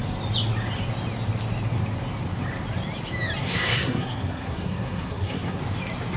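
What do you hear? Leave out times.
Water trickling over pebbles in a shallow garden stream, a steady wash of sound.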